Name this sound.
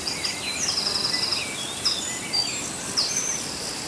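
insects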